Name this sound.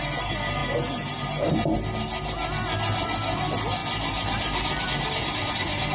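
pan scrubbing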